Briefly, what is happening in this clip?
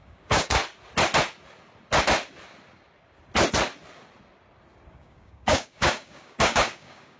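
Rifle shots from an AR-style carbine, fired mostly as quick double taps.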